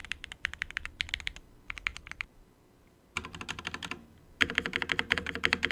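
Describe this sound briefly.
Mechanical keyboard typing test: rapid, continuous keystrokes on a board fitted with Gateron Baby Kangaroo 2.0 switches.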